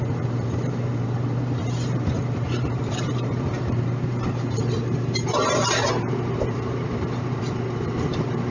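Small kitchen handling sounds of a measuring spoon and salt canister over a steady low hum, with one louder clatter a little past halfway.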